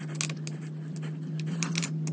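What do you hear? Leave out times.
Allen key clicking and scraping in the cap screws of a manual locking hub as they are cinched down one after another: scattered small metallic clicks.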